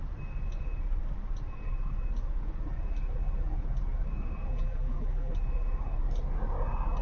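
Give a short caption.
Motorcycle engine idling steadily while stopped in traffic.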